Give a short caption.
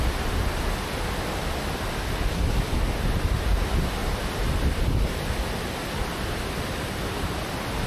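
Gullfoss waterfall: the glacial river rushing and churning over its rocky cascades in a loud, steady wash of water noise.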